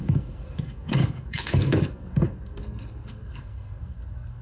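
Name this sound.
impact driver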